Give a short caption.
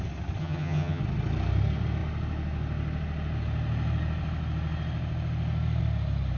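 John Deere tractor's diesel engine running as it drives and works a front loader, its speed rising and easing off several times with short drops in loudness.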